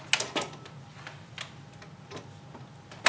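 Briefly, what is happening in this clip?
Scattered plastic clicks and knocks as a power cord is fitted into the port at the back of a Shotbox folding photo light box.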